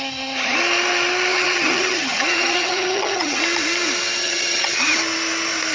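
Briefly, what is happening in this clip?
Electric motors of a Huina radio-controlled toy excavator whining as the boom, arm and bucket move. The whine comes in short runs that start and stop, stepping between a higher and a lower pitch, with a few brief pauses.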